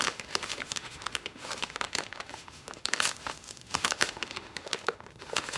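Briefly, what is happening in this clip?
Brown paper mailer crinkling and rustling in the hands as it is gripped and turned over, with many irregular crackles throughout.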